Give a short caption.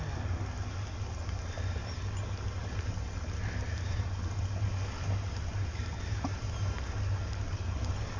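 Steady low rumble of a sportfishing boat's engine running, with water washing along the hull.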